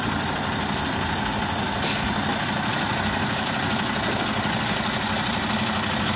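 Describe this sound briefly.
Heavy diesel truck hauling an empty side-loader trailer, its engine running steadily as it creeps forward over dirt.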